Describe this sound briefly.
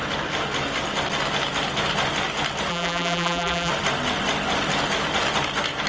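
Industrial sewing machine running at a steady speed as material is fed under the needle.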